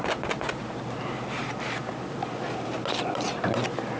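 Palette knife scraping across the wet oil paint on the canvas in a quick run of short strokes, cutting a clean edge along the bottom of the painted barn. It is followed by a quieter stretch and a few sharp knife clicks and scrapes about three seconds in.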